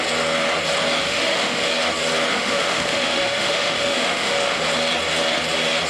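QMY6-25 mobile hydraulic paving block making machine running, its motors and hydraulic drive giving a loud, steady mechanical hum that holds level throughout.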